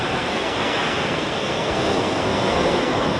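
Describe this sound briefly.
Atlantic ocean surf breaking on a sandy beach: a steady rush of waves that swells and falls in slow surges.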